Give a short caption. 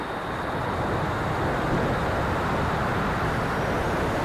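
Airflow rush and the whine of the 80 mm electric ducted fan, picked up by a camera mounted on an E-flite F-16 RC jet in flight. It is a steady, loud rushing with thin high whine tones over it.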